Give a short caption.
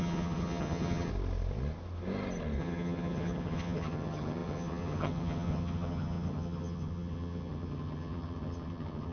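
Off-road 4x4's engine running under load as it drives along a rough, wet track.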